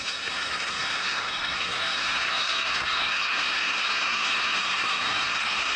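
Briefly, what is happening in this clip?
Wind rushing over the camera microphone, with dirt crunching under the tyres and the bike rattling over bumps, on a downhill mountain bike descending a dirt trail.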